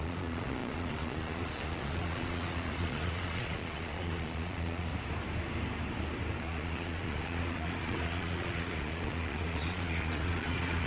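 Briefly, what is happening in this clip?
State Railway of Thailand passenger train rolling past along the platform.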